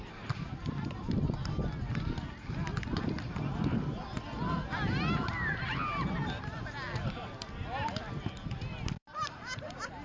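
Indistinct voices outdoors, with a cluster of rising and falling calls around the middle and scattered sharp clicks. The sound cuts out for a moment near the end.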